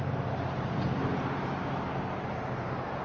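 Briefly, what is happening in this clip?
Road traffic.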